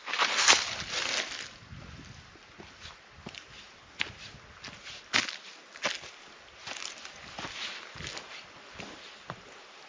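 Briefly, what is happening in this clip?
A shallow mountain creek trickling over rocks, with scattered footsteps and small knocks as a hiker crosses a wooden footbridge.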